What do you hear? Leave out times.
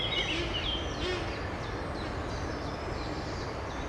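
Small songbirds singing in chorus: many overlapping high, fast trills and chirps, with a low hooting note repeated steadily underneath and a low background rumble.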